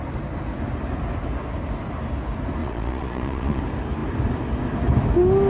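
Steady low rumbling noise, with a person's voice making a short drawn-out sound near the end.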